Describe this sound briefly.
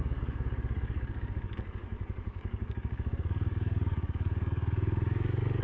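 Motorstar Cafe 150 motorcycle engine running under way, rising and falling in pitch with the throttle.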